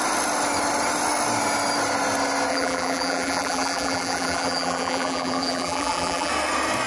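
Small electric motor of a radio-controlled construction model whining steadily, its pitch wavering slightly, over a busy mechanical background.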